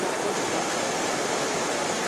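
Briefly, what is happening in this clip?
Steady hiss of a high-pressure fog system's misting nozzles spraying water mist overhead.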